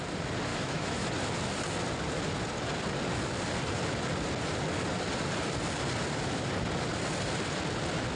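River rapids rushing: a steady sound of fast white water pouring over rocks.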